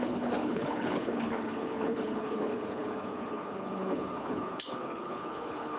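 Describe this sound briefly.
Interior running sound of a JR 203 series electric train with thyristor chopper control, slowing down: the motor and chopper tones fall in pitch as it brakes.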